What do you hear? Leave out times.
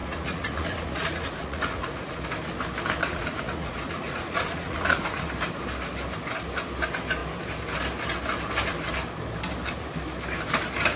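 Wire whisk beating a milk mixture in a stainless steel bowl: a continuous, fast scraping clatter of wire against steel through the liquid.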